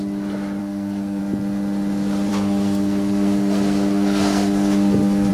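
Steady electrical mains hum from the meter test setup running under load, a buzz with several fixed tones that grows slightly louder over a few seconds.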